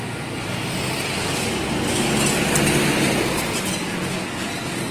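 A motor vehicle passing on the street: engine and tyre rumble that swells to its loudest about three seconds in, then eases off.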